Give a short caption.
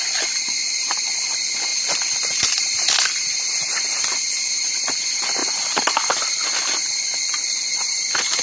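Crisp snaps, taps and rustles of fresh bamboo shoots being handled and their sheaths peeled, with footsteps on dry bamboo leaf litter.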